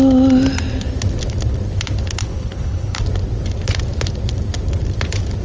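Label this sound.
humming and fire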